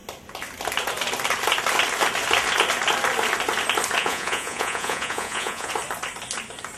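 Audience applauding, a fairly light round of clapping that dies away near the end.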